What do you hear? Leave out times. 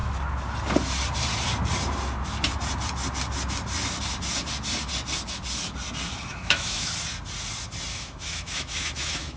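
Scotch-Brite pad scrubbing an old aluminum car grille in rapid back-and-forth strokes, working off oxidation softened by oven cleaner.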